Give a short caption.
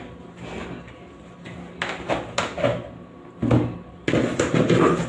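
Dough being turned out of a plastic mixing bowl and kneaded by hand on a countertop.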